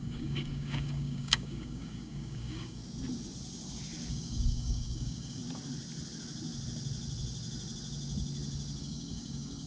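Baitcasting reel being cranked steadily while a deep-diving crankbait is retrieved: a soft, even whir. A single sharp click comes about a second in, and a low hum sits underneath.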